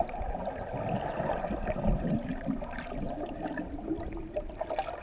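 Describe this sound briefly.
Muffled gurgling and bubbling of water heard from underwater.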